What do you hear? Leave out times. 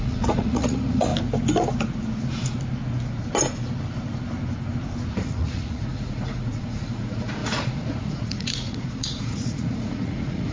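Scattered sharp clicks and clinks of small metal nail-care instruments being handled against the toenail, over a low steady hum.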